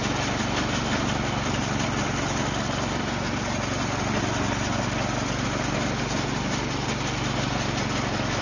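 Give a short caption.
Small single-cylinder engine of a 1963 Ariens Sno-Thro walk-behind snowblower running steadily while the machine is driven and turned on gravel.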